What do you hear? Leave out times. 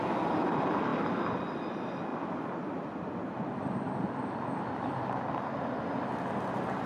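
Alstom Citadis low-floor tram passing close, its electric traction motors giving a whine that glides in pitch over the rumble of wheels on rail.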